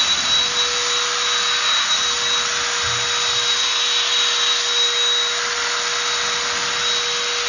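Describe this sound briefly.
Electric animal clippers running steadily with a high whine over a buzzing hiss while body-clipping a mammoth jack donkey's coat.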